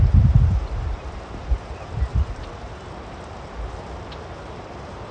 Soundscapes > Nature
Windy stormy atmosphere
atmosphere, country, farmlife, field-recordings, stormy, windy, winter